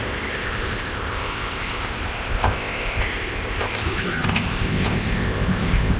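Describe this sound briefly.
Road traffic noise: cars driving past on a city road.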